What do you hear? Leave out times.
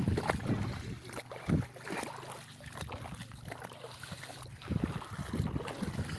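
Wind gusting on the microphone over shallow tidal water, in uneven low rumbling surges, with soft sloshing as someone wades through ankle-deep water over seagrass.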